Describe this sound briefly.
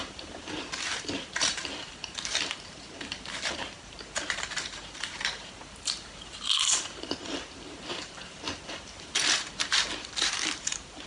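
Close-miked crunching and chewing of thin Lay's potato chips: a steady run of crisp cracks as each chip is bitten and chewed.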